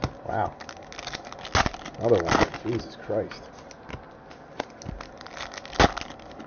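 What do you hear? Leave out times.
Foil trading-card pack wrappers being torn open and crinkled by hand, in several bursts of sharp crackling separated by quieter stretches of cards being handled.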